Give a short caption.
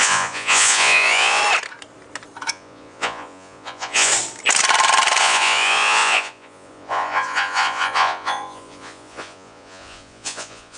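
Cordless impact wrench running the flex plate (flywheel) bolts out of a 351 Cleveland V8, one bolt at a time.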